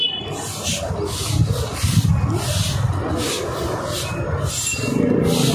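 Broom sweeping a paved surface: regular short swishes, about three every two seconds.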